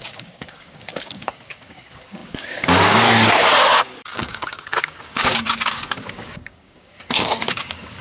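A car tyre rolling over and crushing small objects: gel water beads squashing and popping, then a plastic toy airplane cracking under the tyre. Scattered cracks and snaps, with a loud, noisy stretch of about a second a third of the way in and another short loud burst near the end.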